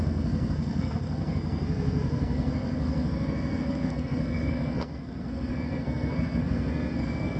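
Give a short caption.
Automatic ATV engine running steadily under way on a dirt trail, heard close up from the handlebars.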